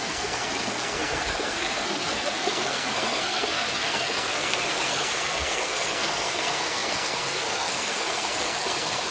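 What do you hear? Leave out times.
Small waterfall and stream rushing steadily, an even hiss of running water.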